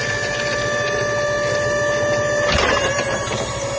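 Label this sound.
forklift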